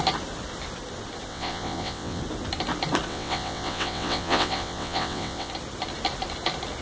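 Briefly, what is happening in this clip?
Guinea pigs chewing cabbage leaves.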